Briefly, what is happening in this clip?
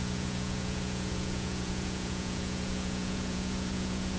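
Steady hiss with a low electrical hum made of several steady tones, the noise of a blank stretch of recording with no sound on it.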